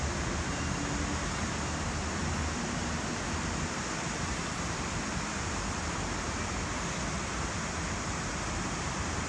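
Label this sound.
traffic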